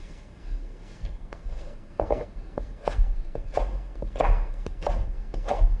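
Chef's knife slicing a peeled cucumber into strips on a plastic cutting board: a dozen or so irregular knocks as the blade strikes the board, starting about half a second in.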